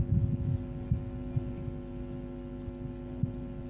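A steady electrical hum, the mains buzz of the sound system. Over it come a few dull low thuds: a cluster in the first half second, one about a second in, and the loudest about three and a half seconds in.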